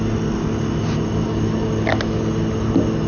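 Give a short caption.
Steady background hum carrying a faint high whine.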